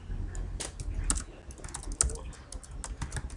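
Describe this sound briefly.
Computer keyboard keys clicking in quick, irregular runs of typing, over a steady low rumble.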